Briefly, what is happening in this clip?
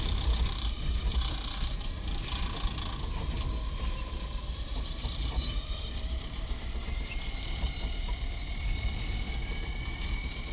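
A go-kart's small engine running under throttle as the kart laps the track, heard from the driver's seat. The engine note rises and falls in pitch over a heavy, uneven low rumble.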